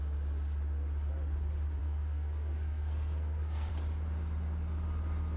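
Steady low drone of a van driving, heard from inside its passenger compartment.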